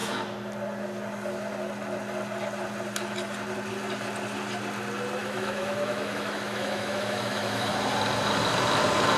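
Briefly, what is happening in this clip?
Manual milling machine's spindle starting up and running, its whine rising in pitch as it comes up to speed.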